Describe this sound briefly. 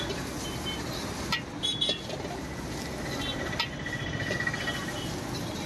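Busy road traffic: motor vehicles running past.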